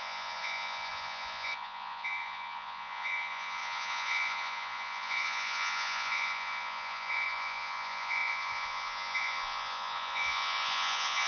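Model diesel locomotive's onboard sound system ringing the locomotive bell, a short high ding about once a second, over a steady engine sound.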